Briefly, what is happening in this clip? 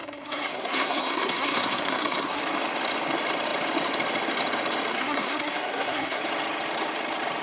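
Bernina 570 QE sewing machine running at a steady speed, top-stitching close to the edge of a zip with a zipper foot.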